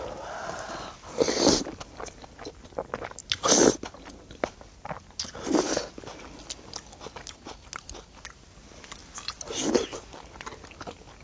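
Close-miked eating of tteokbokki with ramyeon noodles and fish cake: wet chewing with small mouth clicks and smacks, and four louder short bursts of biting and slurping spread through.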